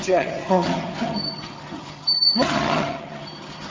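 Boxing gloves punching focus mitts in pad work: sharp slaps of jabs landing, one right at the start and another about two and a half seconds in, with the coach calling "one" for the jab.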